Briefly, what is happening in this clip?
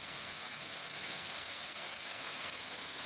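Indian 'peacock' ground-fountain firecracker: faint sputtering with two small pops.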